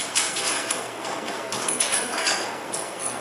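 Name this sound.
washer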